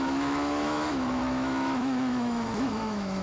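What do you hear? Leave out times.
Onboard sound of a 2.0-litre Vauxhall XE four-cylinder racing engine in a Dallara single-seater, run hard near 8,000 rpm.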